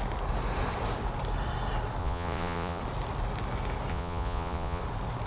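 Steady, high-pitched insect chorus: one continuous unbroken drone that holds at the same pitch throughout.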